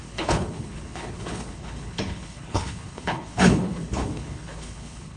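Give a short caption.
Repeated irregular metal clunks and knocks from the steel door of a 1936 Chevrolet coupe being worked into its opening and pushed shut on a trial fit.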